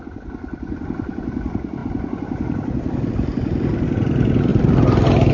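A small motor-vehicle engine running with a rapid, even beat and growing steadily louder as it approaches, a steady low hum coming in near the end.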